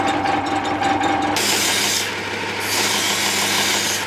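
Pillar drill running with a steady whine while drilling. About one and a half seconds in, it gives way to a narrow belt sander grinding a wooden knife handle: a harsh hiss that eases twice as the wood comes off the belt.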